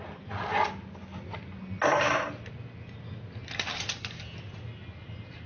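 Hand tools handled on a wooden slab: a sudden scrape about two seconds in, then a few light metallic clicks near the middle as a steel ruler is set aside and a tape measure taken up.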